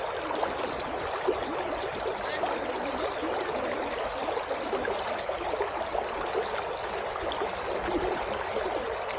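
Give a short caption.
Shallow river water flowing steadily over rocks and stones.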